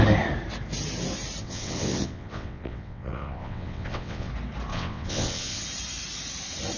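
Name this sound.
paint sprayer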